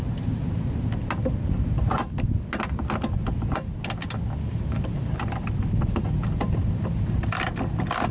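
Socket ratchet clicking in short, irregular runs while a small bolt holding a mower's plastic guard is backed out, with two longer rasps of clicks near the end.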